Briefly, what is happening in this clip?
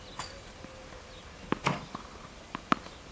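Tennis balls fed by a ball machine bouncing on a hard court: a string of sharp, irregular knocks, some coming in quick pairs.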